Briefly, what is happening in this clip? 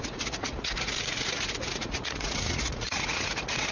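Aerosol spray can hissing as paint is sprayed: long steady sprays for the first part.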